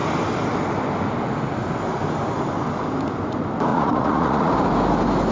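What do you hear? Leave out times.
City street traffic: road vehicles running steadily.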